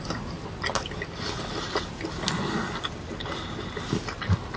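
A man chewing a mouthful of thin-crust pepperoni pizza with his mouth closed: faint mouth sounds with scattered small clicks.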